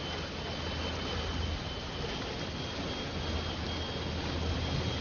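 Storm wind and fast-flowing floodwater: a steady rushing noise with a low rumble under it and a faint, thin high tone held steady.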